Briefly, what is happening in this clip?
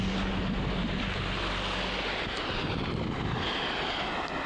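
Steady rushing of storm water bubbling up through a flooded street's storm-drain manhole, a storm sewer overloaded after heavy rain.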